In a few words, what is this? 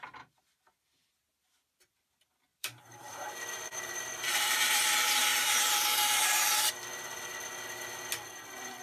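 bandsaw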